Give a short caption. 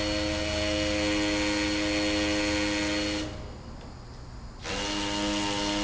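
Power drill with a masonry bit boring holes into a brick wall for Tapcon masonry screws.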